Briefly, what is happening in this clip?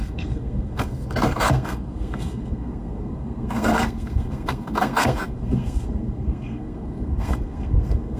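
A cat's claws scratching and scraping at the edge of a cardboard box in several short rasps.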